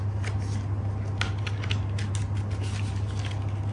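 Light, scattered clicks and taps of a thin cardboard phone-box insert being handled and opened to get at the charging cable, over a steady low hum.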